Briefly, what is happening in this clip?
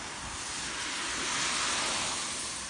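A car passing on a wet road.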